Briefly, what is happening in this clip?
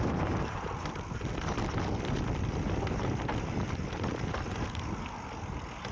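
Wind buffeting the microphone of a handlebar-mounted action camera on a moving mountain bike, a loud rushing rumble, mixed with the bike clicking and clattering over a dirt and gravel track.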